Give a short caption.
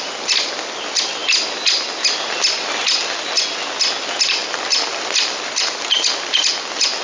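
Great spotted woodpecker nestling calling from its nest hole.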